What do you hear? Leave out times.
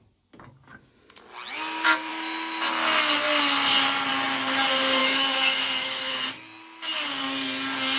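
Electric angle grinder grinding the steel of a car's floor pan in several long passes, its motor pitch dropping under load and rising in the short gaps between them.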